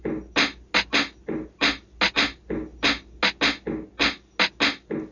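Sampled drum hits from a phone beat-making app's Boom Bap Classic kit, triggered by tapping the pads: a fast, slightly uneven run of short hits, about four a second.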